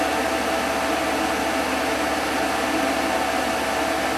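Steady mechanical hum, like a fan running, with a few constant tones in it.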